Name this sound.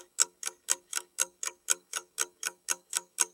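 clock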